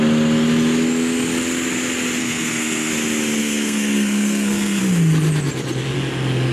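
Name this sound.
tractor engine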